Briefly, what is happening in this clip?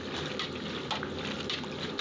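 Fuchka (pani puri) puris deep-frying in hot oil in a kadai: a steady sizzle.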